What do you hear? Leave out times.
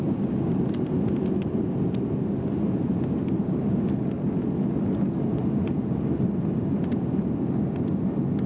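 Steady airliner cabin noise from inside the plane on its approach to land: a constant low rumble of engines and airflow, with a few faint clicks.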